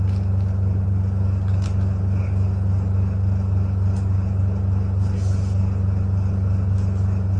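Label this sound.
Rubik's cube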